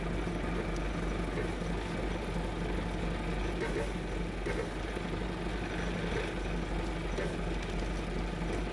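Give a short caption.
Massey Ferguson 3070 tractor's diesel engine running steadily while its cable winch pulls down a dead ash tree, with a few sharp cracks of snapping wood.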